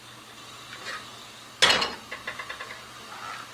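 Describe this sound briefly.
Kitchen work at the stove: a gas burner being lit, a vegetable peeler scraping along carrots in quick strokes, and enamel pots and a lid clanking.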